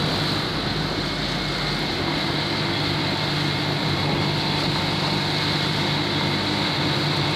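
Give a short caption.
Steady road noise from riding along a street: a vehicle engine hums at an even pitch under a continuous rush of noise, with no sudden events.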